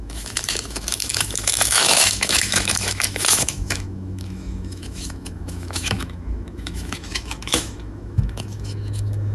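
Foil wrapper of a Pokémon trading-card booster pack being torn open and crinkled, the crackle loudest about one and a half seconds in. After that come scattered light clicks of the cards being handled.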